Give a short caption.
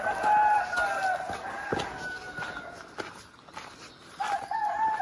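Roosters crowing, about six long calls spread across the stretch.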